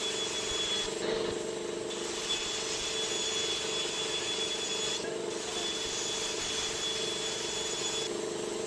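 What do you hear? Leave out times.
Band saw running steadily while ripping a thin strip of wood, a low motor hum under a high steady whine.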